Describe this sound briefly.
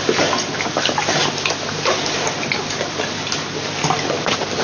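Newborn Springer Spaniel puppies suckling at their mother: faint wet sucking and smacking.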